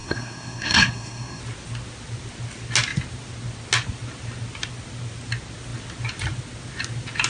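A few sparse, light clicks, the sharpest about half a second in, from fingers handling a loom-band bracelet with metal rings and a braided cord lock as the cord is slid and adjusted.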